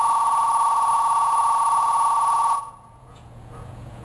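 Station departure bell ringing in two steady tones for about three seconds, then cutting off suddenly, heard from inside the train car as it stands at the platform.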